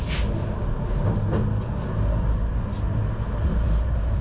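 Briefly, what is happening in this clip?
Tram heard from inside the car as it gets under way and runs along the track: a steady low rumble of wheels on rails.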